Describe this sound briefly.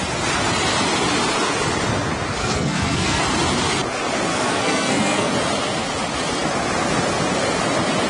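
Wind blowing over the microphone: a loud, steady rushing noise, with shifting rumble in the low end.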